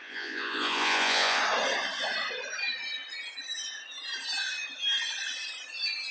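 Double-stack intermodal well cars rolling past, their steel wheels squealing against the rail in several high, wavering tones. A louder rush of rolling noise swells up about half a second in and fades a second later.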